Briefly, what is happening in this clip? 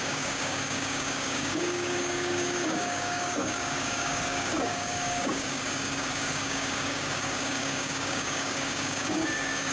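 50 W CO2 laser engraver running with a steady mechanical hum.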